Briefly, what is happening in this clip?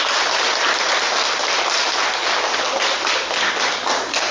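Audience applauding: many hands clapping in a dense, even patter that breaks out suddenly.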